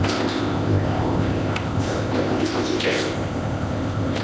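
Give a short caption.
Steady low hum under dense background noise, with faint indistinct voices now and then.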